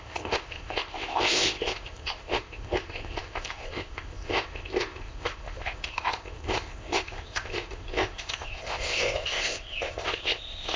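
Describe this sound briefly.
A person chewing and eating bamboo-shoot salad close to the microphone: a steady run of quick wet clicks and crunching mouth sounds.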